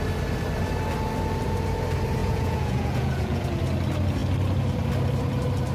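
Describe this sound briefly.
Diesel engine of a wooden abra water taxi running steadily as the boat pulls away from the dock.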